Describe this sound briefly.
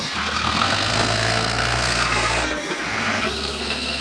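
Caterpillar 424B backhoe loader's diesel engine running close up under load as its front bucket pushes into soil; the low engine hum drops out briefly a few times.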